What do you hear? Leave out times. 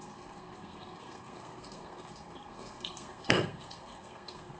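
Tap water running steadily into a bathroom sink.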